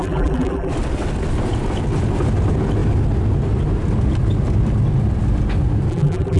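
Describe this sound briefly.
Cabin noise inside an Airbus A380 during landing and taxi: a steady low rumble of engines and airflow.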